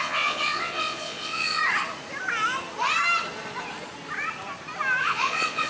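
Young, high-pitched voices shouting and calling out on a football pitch, several shouts one after another, some long and drawn out.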